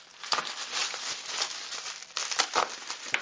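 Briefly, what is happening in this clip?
Plastic bubble wrap crinkling and crackling as it is crumpled and pulled apart by hand to unwrap an object, with sharp crackles scattered throughout.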